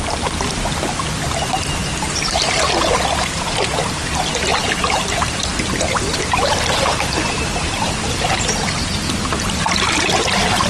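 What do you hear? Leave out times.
Water splashing and trickling off a paddle as a small boat is paddled through flooded timber.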